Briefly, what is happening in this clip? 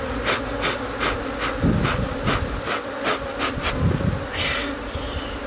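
A colony of honeybees buzzing in a steady hum at its open combs as a hand reaches into the nest, with many sharp clicks and crackles scattered throughout.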